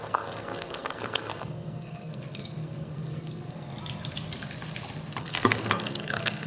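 Thick sambar bubbling and popping in a steel pan, then being poured out of the pan into a serving bowl, with a few loud knocks of the pan against the bowl about five and a half seconds in.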